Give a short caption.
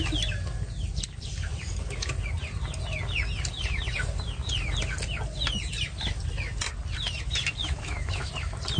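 Chickens calling.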